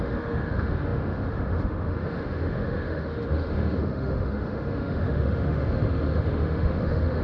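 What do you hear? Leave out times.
Yamaha Fazer 150 motorcycle's single-cylinder engine running while riding, mixed with wind and road noise.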